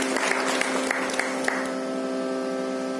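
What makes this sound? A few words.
applause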